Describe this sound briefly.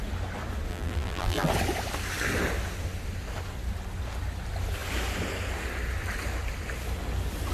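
Sea waves washing onto the beach in slow swells, over a steady low rumble of wind on the microphone, with a few sharp clicks along the way.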